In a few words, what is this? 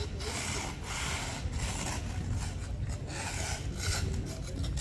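scraping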